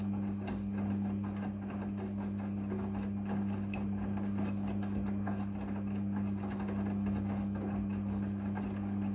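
Midea front-loading washing machine tumbling a wash load: a steady motor hum under the swishing of wet clothes turning in the drum. The sound cuts off right at the end as the drum stops.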